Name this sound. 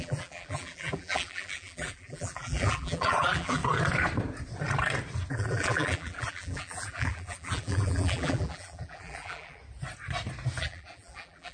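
dog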